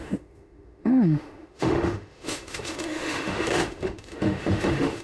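Parchment paper rustling and crinkling as a sheet is handled, with scattered sharp crackles. A short hummed voice sound about a second in is the loudest moment.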